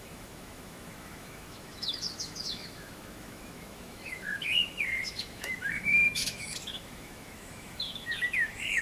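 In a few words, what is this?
bird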